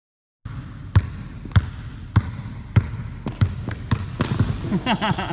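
Basketball being dribbled on a hardwood gym floor: steady sharp bounces a little under two a second, starting about half a second in after a short silence.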